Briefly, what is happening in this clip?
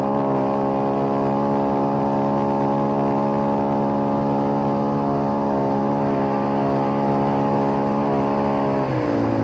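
Quad ATV engine under way at a steady speed.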